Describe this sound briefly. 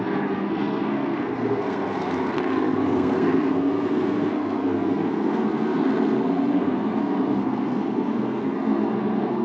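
A field of NHSTRA Modified race cars running laps on the oval. The engines drone steadily, their pitch rising and falling gently as the cars go round.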